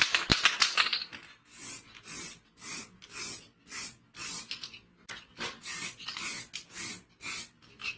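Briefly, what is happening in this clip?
Aerosol spray-paint can.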